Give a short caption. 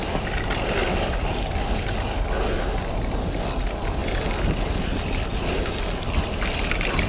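Steady wind noise buffeting the microphone of a camera carried on a moving bicycle.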